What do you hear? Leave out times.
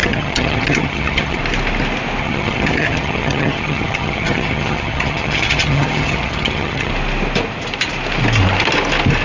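Scattered light metallic clicks and knocks as the beeswax automatic vent opener's cylinder and arm are fitted onto the vent bracket by hand, over a steady hiss of light rain.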